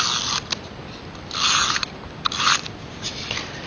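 Ad-Tech handheld tape runner laying dry adhesive on a card panel: a few short, faint rasping strokes, the first about half a second long, with a sharp click before the third.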